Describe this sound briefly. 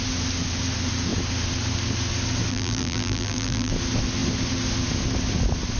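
Pontoon boat's engine running steadily at top speed, a constant engine hum under a heavy rush of wind on the microphone and water spray off the hull.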